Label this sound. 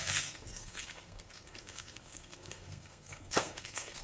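plastic bag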